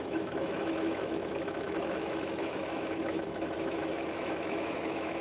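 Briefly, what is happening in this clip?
Benchtop drill press with a twist bit boring through a wooden block.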